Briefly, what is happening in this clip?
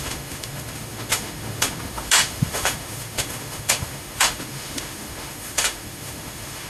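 Drill rifle handled in exhibition drill: a run of sharp, irregular clacks as it is spun, tossed and caught in the hands, some much louder than others.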